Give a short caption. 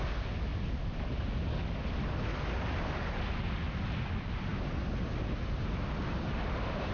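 Small ocean waves breaking and washing up the sand.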